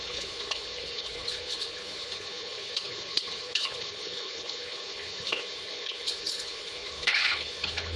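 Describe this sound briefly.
Metal ladle stirring washed red lentils (masoor dal) into hot fried masala in an aluminium pressure cooker.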